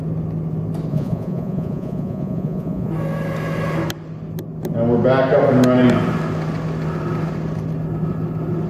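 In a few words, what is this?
servo motor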